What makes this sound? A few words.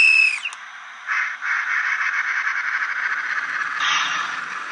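model train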